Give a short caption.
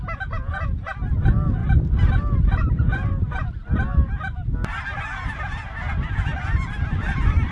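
A large flock of geese calling and honking overhead in a dense, continuous chorus.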